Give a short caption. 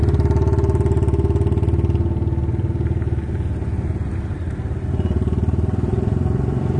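Heavy diesel trucks passing close on a road.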